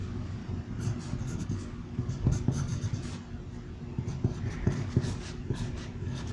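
Pen writing on paper: a run of short, faint scratchy strokes and light taps of the tip as letters and symbols are written out.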